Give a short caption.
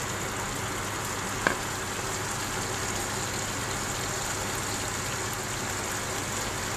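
Salmon fillets sizzling steadily in melted butter in a nonstick wok, with two brief clicks.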